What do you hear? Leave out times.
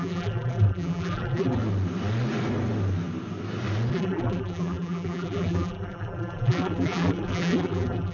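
Ford 351 Cleveland V8 with a Holley four-barrel carburettor, freshly started on fuel from its newly refitted tank, idling.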